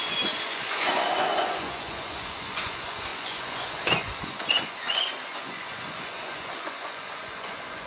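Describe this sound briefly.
Train of n-coaches rolling slowly past on the rails and braking to a stop.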